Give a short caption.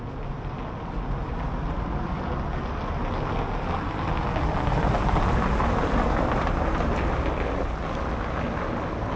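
Outdoor street ambience: wind rumbling on the microphone.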